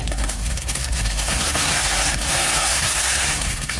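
Food wrapping crinkling and rustling as it is handled, loudest in the middle and cutting off sharply near the end.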